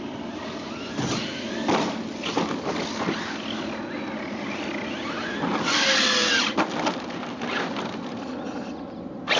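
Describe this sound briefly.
Thunder Tiger ER4 G3 1/8-scale RC rally car driving on loose dirt: its motor whine rises and falls with the throttle over the scrabble of tyres on dirt and gravel, with repeated knocks from landings and bumps.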